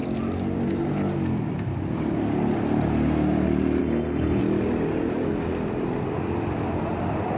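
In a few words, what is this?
car engine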